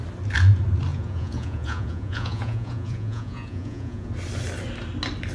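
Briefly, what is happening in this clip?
People eating noodle soup with raw vegetables up close.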